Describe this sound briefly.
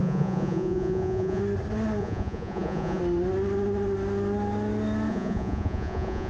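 1979 Mazda RX-7 race car's rotary engine under hard acceleration, its pitch climbing through the gears.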